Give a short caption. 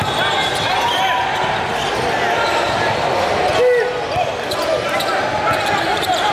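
A basketball bouncing and being dribbled on a hardwood gym floor, amid the chatter of spectators and players echoing in a large hall.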